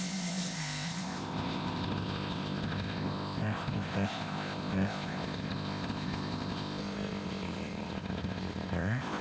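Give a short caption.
Gas chainsaw cutting into the trunk of a dead black cherry. The engine pitch repeatedly drops under load and climbs back up as the throttle is worked.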